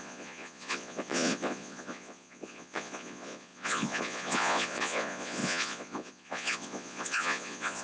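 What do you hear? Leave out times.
Close-up eating sounds from a meal eaten by hand: fingers squishing and mixing rice on a steel plate, and wet chewing and biting in irregular clusters of small clicks.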